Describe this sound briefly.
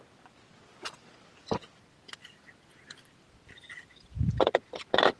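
Handling noise: scattered small clicks and knocks as a dry animal skull is picked up and handled.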